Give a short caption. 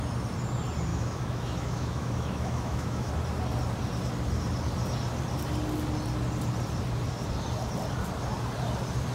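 Backyard ambience.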